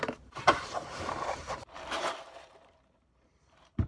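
Crinkling and scraping of a foil takeout bowl being handled and its lid pulled about, in two rustling stretches, then a single low thump near the end.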